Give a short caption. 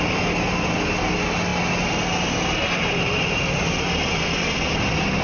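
Small electric motors of a homemade remote-control toy helicopter whining steadily, the pitch wavering slowly up and down as the rotor speed changes.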